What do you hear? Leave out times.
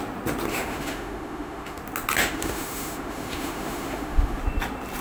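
A cardboard parcel being unwrapped and opened by hand: plastic wrapping crinkles and cardboard flaps and tape are pulled and torn, in a string of short, sharp scrapes and rustles.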